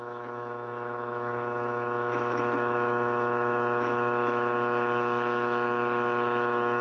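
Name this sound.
electrical hum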